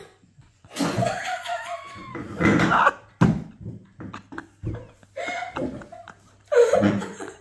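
A man and a boy imitating an animal cry with their voices, in bursts broken by fits of laughter.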